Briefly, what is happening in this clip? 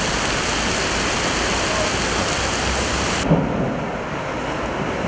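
Heavy rain pouring steadily onto a flooded street, a dense even hiss.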